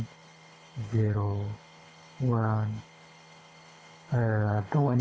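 A few slow, drawn-out spoken words over a steady electrical mains hum that runs unbroken through the pauses.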